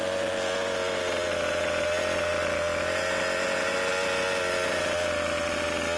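Two-stroke petrol engine of a large-scale RC car running steadily at a fairly constant high speed, its pitch wavering only slightly.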